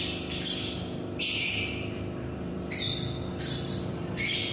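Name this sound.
bird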